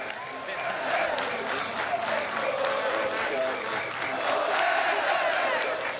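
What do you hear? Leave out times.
A crowd of many people talking at once.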